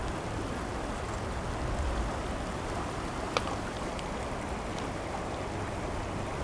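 Shallow creek water running over rocks in a steady rush, with a couple of short sharp clicks, the loudest about two-thirds of the way through.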